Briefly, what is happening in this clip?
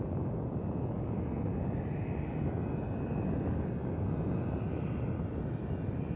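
Engine and propeller of a de Havilland Canada DHC-3 Otter floatplane running steadily as it comes in low and lands on the water.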